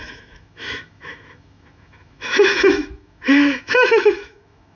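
A person's voice making wordless sounds: faint breaths at first, then two short, sharp gasps about two and a half seconds in, followed by a run of short pitched cries.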